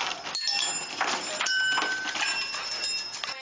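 Rube Goldberg machine parts clattering: a quick run of knocks and clicks, with several short metallic rings mixed in.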